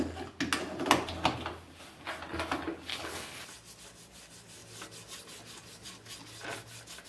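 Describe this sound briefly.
Hands handling the plastic and plywood parts of a homemade cyclone dust collector.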